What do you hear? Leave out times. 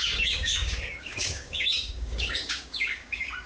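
Several pet budgerigars chattering and chirping in quick, high-pitched bursts that come and go the whole time.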